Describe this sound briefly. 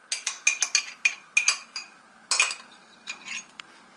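Metal teaspoon clinking and scraping against a glass jar and a bowl as tapioca starch is spooned out into PVA glue: an irregular run of sharp clinks, several ringing briefly.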